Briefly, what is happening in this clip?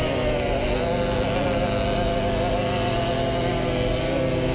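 Small two-stroke racing moped engine running at high revs, heard from on board.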